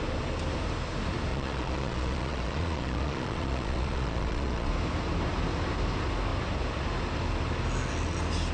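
Semi-truck's diesel engine running at low speed as the tractor-trailer turns slowly, a steady low drone, with a couple of brief sharp ticks about eight and a half seconds in.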